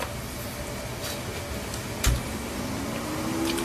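A front door shuts with one sharp thump a little over two seconds in, over a steady low outdoor rumble. Right after it a low hum rises in pitch and then holds steady.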